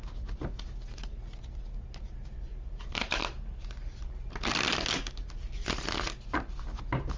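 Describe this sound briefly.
Tarot deck being shuffled by hand.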